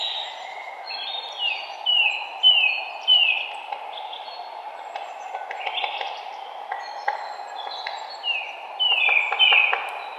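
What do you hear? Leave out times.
Several songbirds chirping in a spring forest, with many short chirps falling in pitch in quick runs, over a steady low hiss of background noise.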